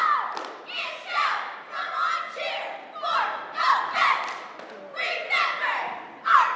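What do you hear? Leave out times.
Cheerleading squad shouting a rhythmic cheer in unison, ending in a few very loud shouts. After a brief lull come several high-pitched held yells, one loud and long.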